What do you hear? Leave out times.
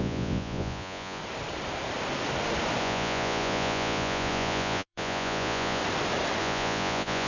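Floodwater of a swollen river rushing by in a loud, even wash of noise.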